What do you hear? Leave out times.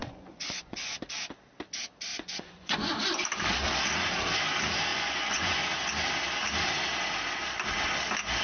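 Old pickup truck's engine being cranked over by the starter in several attempts with short breaks between them, while starting fluid is sprayed into the intake to get it to fire.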